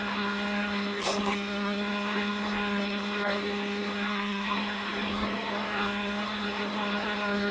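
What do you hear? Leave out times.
Countertop blender running steadily, blending a jar of liquid banana pudding mixture, with a steady low hum under the whir.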